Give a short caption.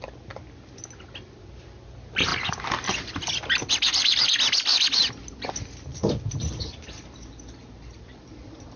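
A small dog playing with a toy: faint, scattered chewing and squeaky sounds.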